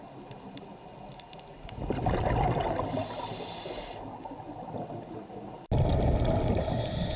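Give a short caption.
Underwater sound through a camera housing: scuba divers breathing out through their regulators, bubbles gurgling up in surges over a muffled wash of water.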